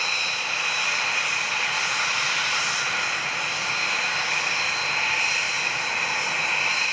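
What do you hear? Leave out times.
Four Pratt & Whitney F117 turbofans of a Boeing C-17 Globemaster III running at taxi power: steady jet noise with a high turbine whine.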